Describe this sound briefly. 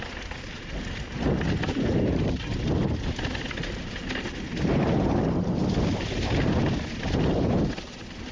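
Hardtail mountain bike rolling fast down a leaf-covered dirt singletrack: tyres crackling over dry leaves and the bike rattling over bumps, with wind rushing over the camera's microphone.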